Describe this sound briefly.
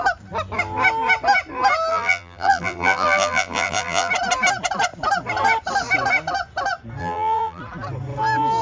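A flock of Canada geese honking, many calls overlapping.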